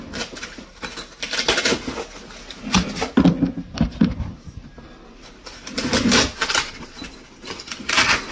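Nylon backpack insert being handled and fitted onto a rolling backpack's metal frame: scattered fabric rustles, scrapes and short knocks, the sharpest knock about three and a half seconds in.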